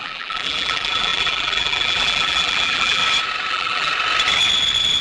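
Electric workshop machine running with a steady high whine over a rough grinding hiss. The whine drops out about three seconds in and comes back a second later.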